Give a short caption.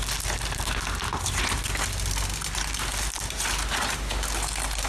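Clear slime loaded with beads, sequins and foam balls being kneaded and squeezed by hand. It gives a constant run of sticky clicks and crackles at irregular intervals as it is pressed and pulled.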